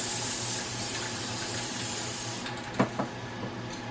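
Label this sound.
spray paint can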